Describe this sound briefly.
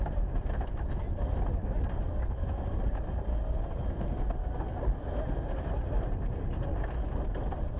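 Mitsubishi Lancer Evolution IX rally car's turbocharged four-cylinder engine at full load, heard loud from inside the cabin, revving up again and again as it climbs through the gears. Under it runs a heavy rumble from the tyres on the gravel.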